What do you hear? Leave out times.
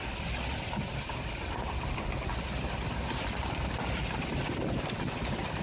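A vehicle's engine running steadily while moving, with low wind rumble on the microphone.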